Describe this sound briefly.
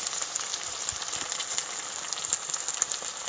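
Chopped wild mushrooms sizzling as they fry in oil in a wok, a dense crackling hiss.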